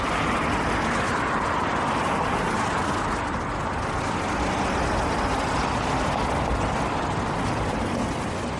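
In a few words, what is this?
rain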